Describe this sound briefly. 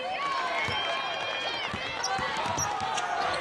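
Basketball game sounds on a hardwood court: sneakers squeaking.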